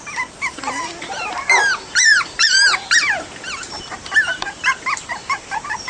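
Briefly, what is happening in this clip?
A litter of Cava-lon puppies whimpering and crying together, many short high-pitched cries overlapping, most of them sliding down in pitch, keeping on without a break.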